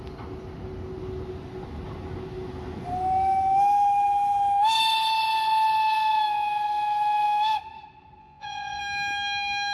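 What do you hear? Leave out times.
A railway locomotive whistle gives two long, steady blasts.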